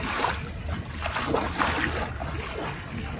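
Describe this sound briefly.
Shallow seawater sloshing and splashing around legs wading knee-deep, with wind rumbling on the microphone. Several short splashes.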